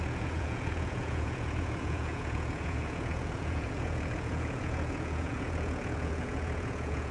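Motor vehicle engine running steadily with a deep, even throb.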